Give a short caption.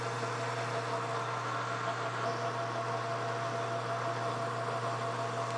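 Metal lathe running under power, turning a light cut on a metal shaft.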